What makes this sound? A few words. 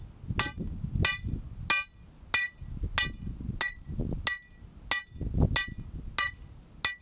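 hammer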